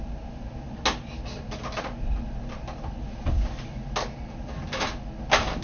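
Hard plastic farm-toy pieces clicking and knocking against a plastic toy barn as a child handles them: a string of sharp clicks, several seconds apart, the loudest about five and a half seconds in.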